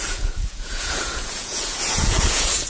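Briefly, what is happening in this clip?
Walking along a stone-paved mountain trail.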